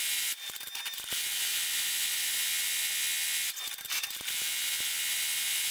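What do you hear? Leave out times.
Multi-needle embroidery machine stitching, a dense, steady, fast mechanical chatter.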